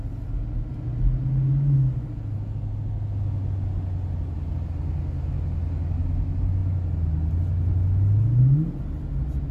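Car engine heard from inside the cabin while driving slowly, sounding like a stock factory exhaust. Its low steady drone drops in pitch about one and a half seconds in, then rises quickly as the car accelerates about eight and a half seconds in.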